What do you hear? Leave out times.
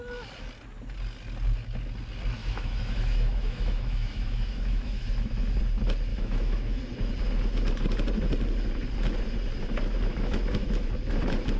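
Mountain bike ridden down a trail: wind rumbling on the rider's camera microphone and tyres rolling over the dirt.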